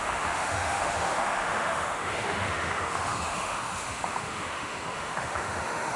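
Rain falling steadily in a thunderstorm, with a few sharp taps of drops.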